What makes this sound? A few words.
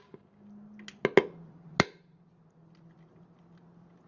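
gas bubble ignition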